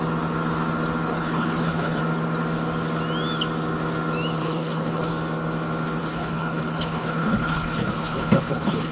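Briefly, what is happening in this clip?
Boat motor running with a steady low hum of several held tones, slowly fading.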